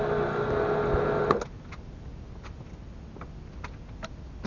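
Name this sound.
milling machine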